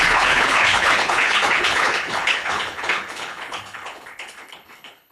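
Audience applause dying away: dense clapping thins out to a few scattered single claps near the end.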